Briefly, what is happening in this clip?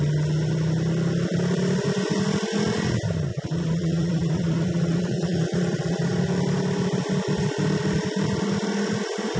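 Motorcycle engine running under way, a steady hum picked up by a camera mounted on the bike.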